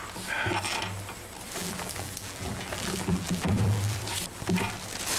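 Papers and a ring-bound document handled and shuffled on a wooden desk close to a microphone: rustling with several knocks and bumps, the loudest about three and a half seconds in, over a steady low electrical hum.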